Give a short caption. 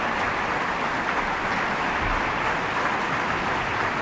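Theatre audience applauding.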